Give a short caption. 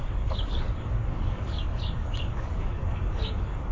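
Sparrows chirping at a seed feeder.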